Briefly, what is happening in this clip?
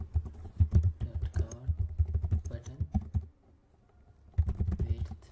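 Computer keyboard typing in quick runs of keystrokes.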